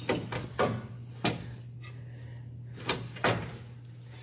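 About six sharp metallic knocks and clanks of hand tools and suspension parts being handled, irregularly spaced and quieter toward the end, over a steady low hum.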